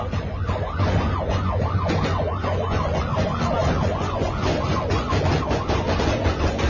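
Emergency vehicle siren in a fast rising-and-falling yelp, about three cycles a second, loud, with many sharp cracks over it, thickest in the second half.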